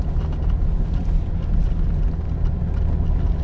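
A 4x4 driving on a dirt road, heard from inside the cabin: a steady low rumble of engine and tyre noise.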